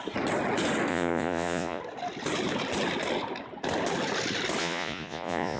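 Fireworks and firecrackers going off close by: a dense, near-continuous barrage of rapid cracks and bangs, with brief lulls about two and about four seconds in.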